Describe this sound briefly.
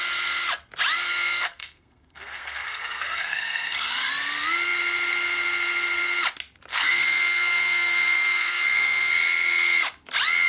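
Panasonic EZ75A7 brushless cordless impact driver spinning freely in repeated trigger pulls.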